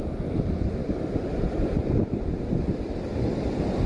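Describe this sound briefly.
Surf breaking and washing through the shallows, with heavy wind buffeting the microphone.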